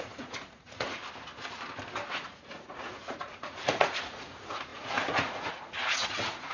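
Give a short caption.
Irregular rustling and crinkling of a light tent's white backdrop sheet and fabric walls as the backdrop is worked into the tent, with scattered small scrapes and taps.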